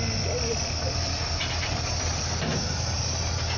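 Steady high chirring of insects over a low rumble, with a faint voice early on and a single knock about two seconds in.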